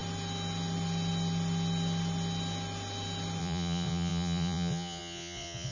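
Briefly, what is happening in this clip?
1.5 kW water-cooled CNC router spindle running at about 24,000 rpm with a steady high whine after finishing its run-up.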